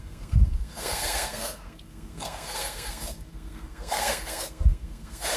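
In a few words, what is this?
cat brushing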